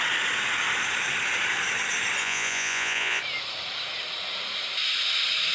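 Passenger jet airliners' turbofan engines: a steady hissing roar with a thin high whine. The sound changes abruptly about three seconds in, then grows louder and brighter about four and a half seconds in.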